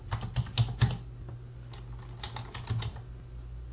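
Typing on a computer keyboard: a quick run of key clicks in the first second, a pause, then a second run about two and a half seconds in.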